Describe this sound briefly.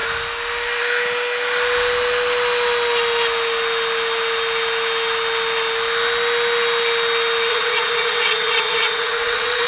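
Handheld electric rotary tool running at high speed with a small bit, cleaning nickel rivet heads on a leather sheath. It gives a steady high whine whose pitch wavers slightly as it is pressed on the rivets.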